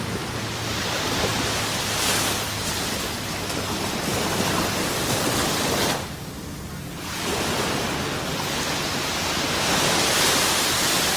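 Small Gulf of Mexico waves breaking and washing up a sandy beach, a rushing surf that fades about six and a half seconds in, then swells again.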